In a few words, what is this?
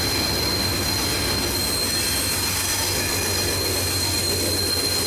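train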